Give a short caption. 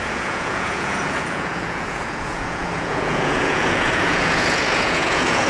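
Road traffic noise from passing cars.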